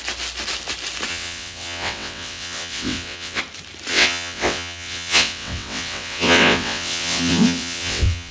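Newspaper crinkling and rustling as a wrapped beer bottle is unwrapped by hand, with a few sharper crackles.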